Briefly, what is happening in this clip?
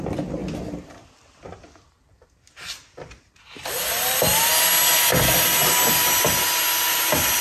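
Cordless drill boring holes through a sheet-steel rocker panel, in two runs.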